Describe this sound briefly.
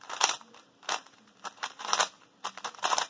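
A 3x3 speed cube's layers being turned fast by hand.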